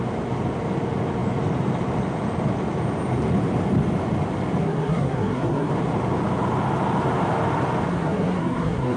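Steady cab noise of a semi-truck cruising at highway speed: the diesel engine's low drone mixed with tyre and wind noise, with no change in pace.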